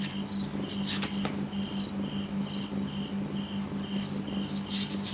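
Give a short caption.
Insects chirping in an even, rapid pulsing rhythm at two high pitches, over a steady low hum, with a few faint clicks.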